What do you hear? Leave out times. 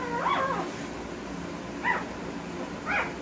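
Week-old Husky puppies whining and squealing.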